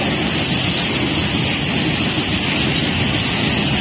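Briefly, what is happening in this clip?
Freight train of open-top wagons rolling past close by, a steady loud noise of steel wheels running on the rails.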